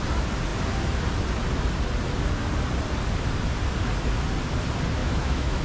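Steady, loud rush of water from a waterfall and the fast-flowing river rapids below it.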